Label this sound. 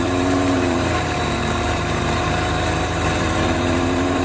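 truck engine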